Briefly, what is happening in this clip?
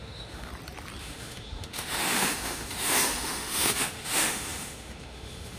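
Dry leaf litter rustling and crunching in about four short surges, from a hand scraping and pushing through dead leaves on the ground.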